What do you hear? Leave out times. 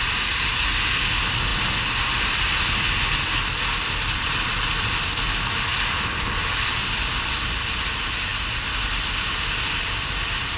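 ATV engine running steadily while riding along a gravel track, with a constant rush of wind and tyre noise over the handlebar-mounted camera's microphone.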